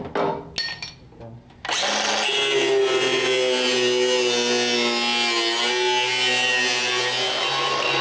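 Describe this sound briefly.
Hand grinder with an abrasive disc grinding the steel of a car firewall, running in three long stretches whose whine rises and sags in pitch as the disc is pressed into the metal.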